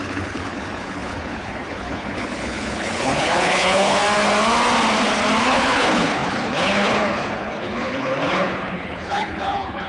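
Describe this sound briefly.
Midget race car engines running hard on a dirt track, their pitch rising and falling as they rev through the turns.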